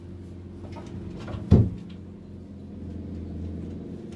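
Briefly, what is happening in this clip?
Plastic squeeze duster puffing diatomaceous earth over chickens on their roost: a handful of short dull puffs and thumps.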